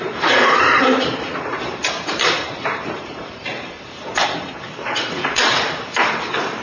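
Sharp clicks of a blitz chess game: pieces set down on the board and the chess clock's buttons pressed. Four separate clicks in the second half, the loudest about five and a half seconds in.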